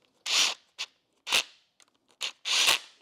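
Ryobi cordless impact driver hammering in short bursts, with two longer runs about half a second in and about two and a half seconds in, as it runs down the bolts of an LS V8's front cover.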